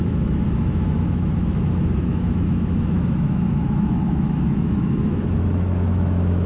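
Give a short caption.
John Deere 3350 tractor's six-cylinder diesel running steadily under load while it pulls and drives a Zmaj 222 corn picker through standing maize.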